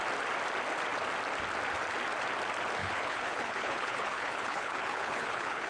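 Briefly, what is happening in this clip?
Audience applauding.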